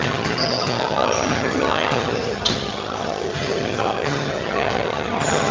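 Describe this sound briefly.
A basketball being dribbled on a hardwood gym floor, bouncing over and over, under constant echoing chatter in a large gym, with a few short high squeaks.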